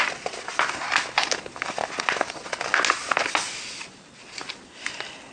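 Crinkling, crackling noise: a run of irregular sharp clicks and rustles for about four seconds, thinning out to a few faint ticks near the end.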